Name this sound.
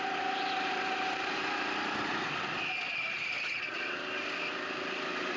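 kart engine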